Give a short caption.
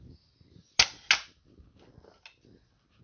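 Picture frames knocking against each other as they are handled and stacked: a few sharp clacks.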